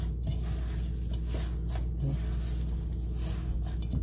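Bare hand kneading wet masa dough in a stainless steel bowl: soft, irregular squishing and rubbing against the bowl, over a steady low hum.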